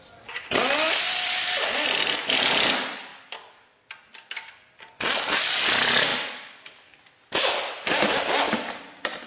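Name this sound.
air wrench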